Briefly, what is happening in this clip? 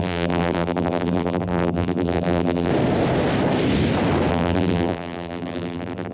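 Wind buffeting a camera microphone during a parachute canopy descent.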